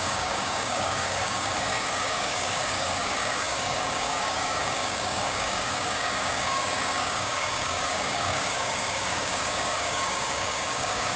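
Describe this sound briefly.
Handheld hair dryer switched on and blowing steadily.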